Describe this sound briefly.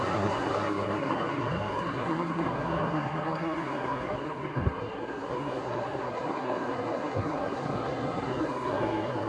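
Sur-Ron electric dirt bike under way: the electric motor and chain drive whine steadily over road noise.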